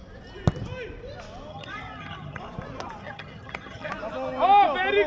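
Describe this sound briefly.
Football players shouting calls across the pitch: scattered voices.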